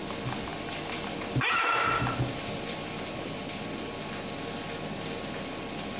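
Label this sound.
macaw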